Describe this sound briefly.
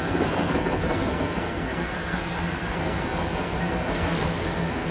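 Union Pacific freight train rolling past, its wheels clacking over the rail joints.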